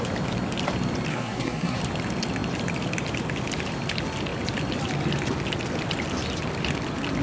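A large crowd of choir singers snapping their fingers and rubbing their hands to imitate rain: many scattered snaps over a steady hiss.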